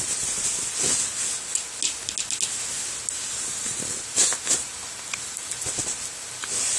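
Fingers scratching and rubbing over a nubby cotton blanket: faint rustling with scattered sharp clicks, including a quick run of about five clicks about two seconds in.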